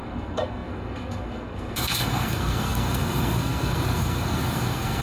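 Steady background hum of a food-stall kitchen with a few faint clicks; about two seconds in, the background noise gets louder and hissier. Near the end comes one sharp knock of a knife against a plastic cutting board as a banana is cut.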